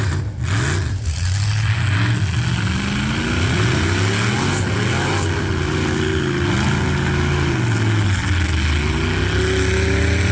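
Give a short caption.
Demolition derby cars' engines revving hard and repeatedly, several at once, their pitch rising and falling over and over as the cars accelerate, reverse and shove each other.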